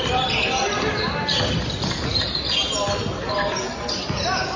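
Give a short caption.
A basketball bouncing on a hardwood gym floor, with players' voices echoing through the large hall during a game.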